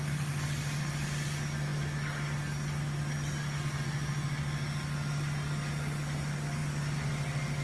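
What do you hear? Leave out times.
Steady low hum from TIG welding equipment while a stainless steel pipe joint is being welded.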